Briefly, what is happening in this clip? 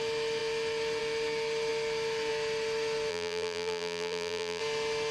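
DeWalt benchtop thickness planer running under load as a rough-sawn cherry board feeds through its cutterhead, a loud steady high whine.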